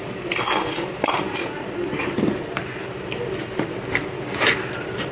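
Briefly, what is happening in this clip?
Henna paste being mixed by hand in a plastic bowl: soft wet squishing and handling.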